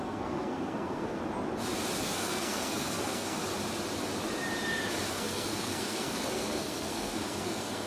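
Hanshin 7861-series electric train standing at the platform with its doors open, its onboard equipment running with a steady noise. About one and a half seconds in, a steady hiss comes in suddenly and holds.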